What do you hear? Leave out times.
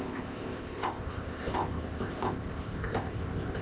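Heavy earthmoving machinery at work: diesel engines running with a steady rumble and frequent sharp metallic clanks and knocks.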